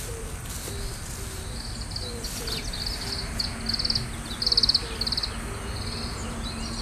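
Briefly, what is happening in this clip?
Outdoor ambience of small birds chirping now and then, over a steady high insect drone and a low rumble.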